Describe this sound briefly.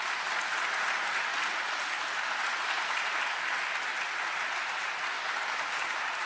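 A congregation applauding.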